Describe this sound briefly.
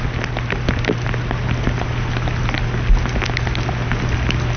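Steady rain falling.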